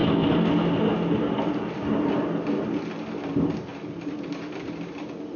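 Thunder from a very close lightning strike: a loud rumble right after the crack, dying away over about four seconds to a faint background.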